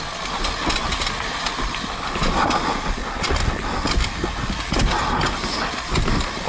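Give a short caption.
A mountain bike riding down a rough dirt and rock trail: tyres rolling and scrabbling over dirt, roots and rock, with many knocks and rattles from the bike over the bumps.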